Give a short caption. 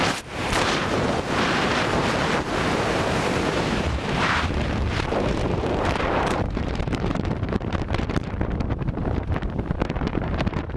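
Loud, steady wind rush buffeting a helmet-mounted camera's microphone during a skydive.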